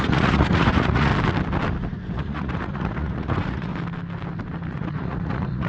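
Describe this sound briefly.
Motorcycle engine running at road speed with heavy wind buffeting the microphone.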